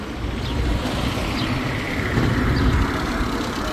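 Steady rushing noise of travel along a road, wind and road noise without a clear engine note.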